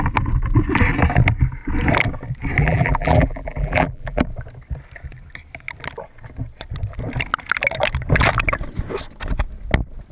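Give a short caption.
Water sloshing, gurgling and rushing past a camera mounted on a speargun as it dips in and out of the surface, with frequent irregular knocks and clicks from the gun being handled.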